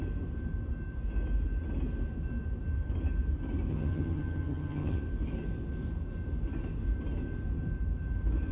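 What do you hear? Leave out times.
Long freight train of tank cars and autorack cars rolling past at a level crossing, a steady low rumble and wheel clatter heard from inside a stopped car.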